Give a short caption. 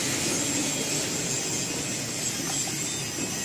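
Toy tractor pulling two metal trolleys over the ground, a steady rattling rumble from its running gear and wheels.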